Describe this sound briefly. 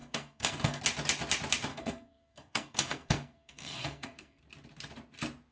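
Remington Rand Model 5 portable manual typewriter being typed on: quick runs of key strikes, the typebars clacking against the platen, broken by short pauses.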